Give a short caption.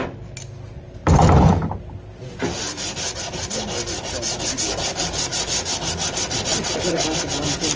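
A hand file scraping across bare sheet steel on a car fender in rapid, even, short strokes, to check the worked-out dent for high and low spots.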